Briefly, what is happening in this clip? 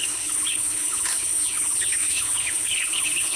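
Birds calling in a busy chorus of short chirps and trills.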